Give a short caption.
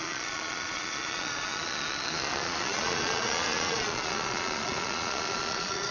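E-flite Delta Ray's electric motor and pusher propeller whining steadily in flight, heard on board with wind rushing over the microphone.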